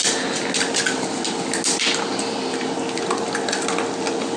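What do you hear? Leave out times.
Small dog chewing a treat.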